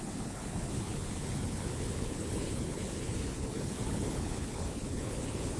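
Waterfall: the steady rush of falling water.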